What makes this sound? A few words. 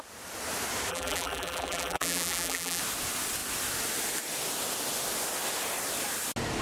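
waterfall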